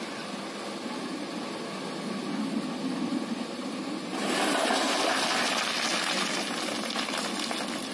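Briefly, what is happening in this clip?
Shovels and hoes scraping and knocking on a dump truck's bed as fill soil and stones are dug off it by hand.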